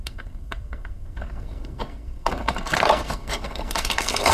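Light clicks of small plastic toy figures and packaging being handled. About two and a half seconds in, steady crinkling begins as a small plastic blind bag is opened.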